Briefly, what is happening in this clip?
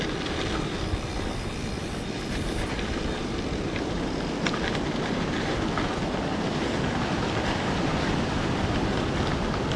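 Steady rushing noise of a mountain bike ride: wind on the action-camera microphone and tyres rolling, with a few faint clicks.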